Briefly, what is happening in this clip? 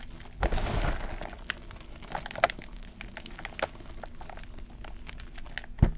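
Blocks of gym chalk crushed and crumbled by hand in a plastic bowl of powder.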